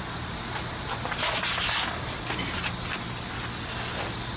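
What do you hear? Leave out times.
Scattered soft scrapes and crackles of digging through garden soil for potatoes, a few at a time, over a steady low hum.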